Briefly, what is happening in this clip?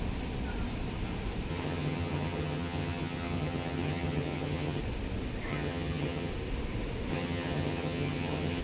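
Steady rumble and hum inside a standing MTR East Rail Line R-Train car.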